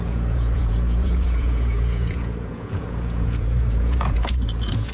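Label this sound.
boat motor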